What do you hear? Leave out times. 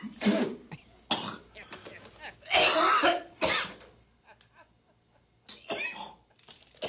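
A man coughing hard in repeated fits, with spluttering and throat clearing.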